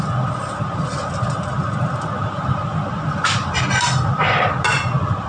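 A few sharp clinks of dishware in the second half, the loudest and most ringing just before the end as a plate is set down beside the stove, over a steady low hum.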